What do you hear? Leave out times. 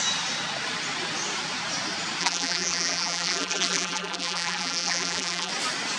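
Outdoor woodland ambience: a steady hiss with scattered short, high bird chirps.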